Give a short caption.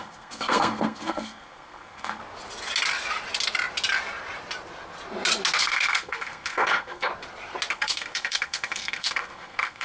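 Metal aerosol spray-paint cans clinking and knocking against each other as they are handled and set back in a row, in scattered clicks with a short metallic ring and a few quick clusters of clatter.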